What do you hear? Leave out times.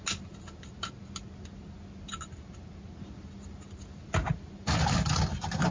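3D-printed plastic parts being handled and fitted together by hand.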